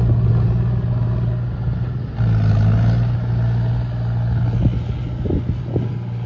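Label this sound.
tractor engine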